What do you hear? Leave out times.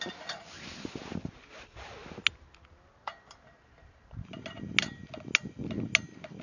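A propane camping lantern being lit.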